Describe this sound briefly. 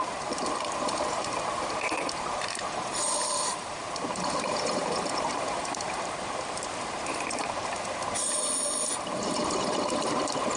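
Scuba diver's regulator heard underwater.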